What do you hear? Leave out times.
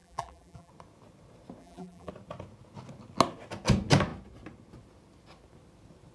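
Cardboard packaging being handled and opened.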